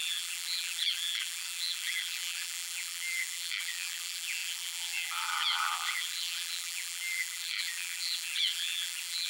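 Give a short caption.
Many small birds chirping, with short rising and falling notes overlapping one another.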